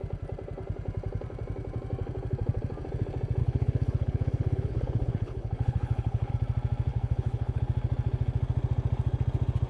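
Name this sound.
motorcycle engine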